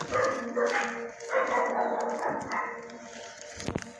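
Dogs barking in a shelter kennel block, with a sharp click just before the end.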